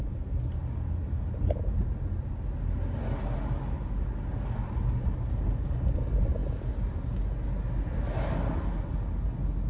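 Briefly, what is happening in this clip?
A car driving through city traffic: a steady low rumble of engine and road noise, with the traffic noise swelling louder a few times.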